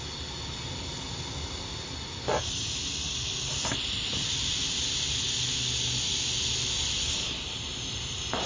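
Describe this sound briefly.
Steady hiss of TIG welding on thin-wall titanium tube, from the arc and the argon shielding gas, over a low hum.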